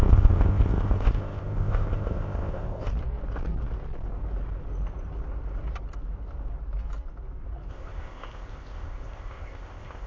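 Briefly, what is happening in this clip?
A 4WD's engine and tyres on a rough gravel track, heard from inside the cabin through a dashcam microphone.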